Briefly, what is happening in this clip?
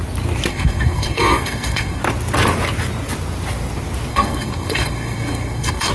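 Lectric XP folding e-bike's frame being folded at its hinge: scattered light metal clicks and knocks.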